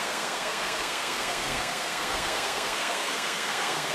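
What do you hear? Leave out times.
Waterfall rushing: a steady, even roar of falling water.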